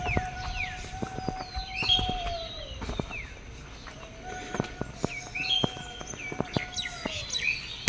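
Small birds chirping. Twice, a long steady whistle-like tone holds for about three seconds, rising at its start and sagging at its end, with scattered sharp clicks throughout.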